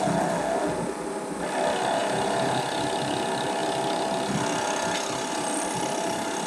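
CNC bed mill's spindle running a 1-inch face mill at about 2000 RPM as it cuts a facing pass across an aluminum block, a steady machining sound.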